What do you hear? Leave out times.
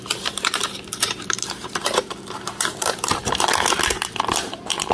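A small stack of 1976 Topps trading cards being handled and thumbed through.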